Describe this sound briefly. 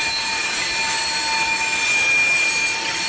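Freight cars of a long mixed freight train rolling past on a curve, the wheel flanges squealing in several steady high-pitched tones that fade and come back over the continuous noise of the wheels on the rails.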